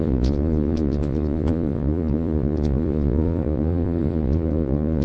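Steady road and engine noise of a car driving at speed on an expressway, heard from inside the moving car, with a few faint ticks.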